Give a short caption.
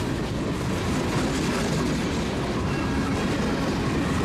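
Freight train rolling past close by: steady rumble and clatter of the cars' wheels on the rails as lumber flats, boxcars and tank cars go by.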